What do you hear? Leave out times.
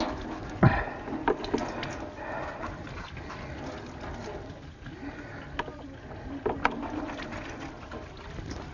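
Indistinct voices from a television news broadcast in a small room.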